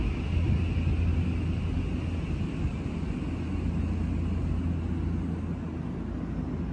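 Shin-Keisei 8800 series electric commuter train pulling in and slowing to a stop, with a steady low hum and a high whine that slowly drops and fades as it slows.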